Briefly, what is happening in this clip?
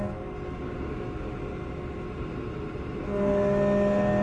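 Haas Desktop Mill spindle driving an end mill through a plastic block: a steady machine hum with a higher whine.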